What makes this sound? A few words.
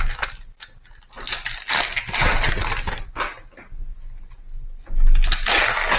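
card pack wrapper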